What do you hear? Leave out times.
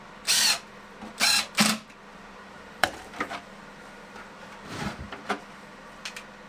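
Cordless impact driver driving screws into OSB board.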